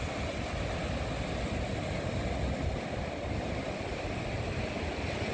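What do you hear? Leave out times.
Ocean surf washing steadily onto a sandy beach, with a constant low rumble beneath it.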